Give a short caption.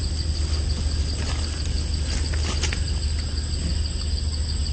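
Steady high-pitched drone of insects, two pitches held unbroken, over a low rumble.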